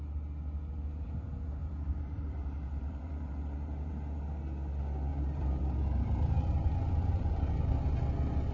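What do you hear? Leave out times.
Diesel engine of a Dynapac single-drum road roller running as the roller drives closer over gravel.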